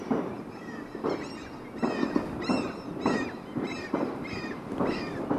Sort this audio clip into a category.
Soundscapes > Urban